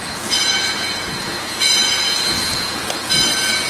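Steam locomotive bell ringing, three strokes about a second and a half apart, over the low rumble of the 2-8-2 Mikado steam locomotive moving slowly: the bell warns that the engine is in motion.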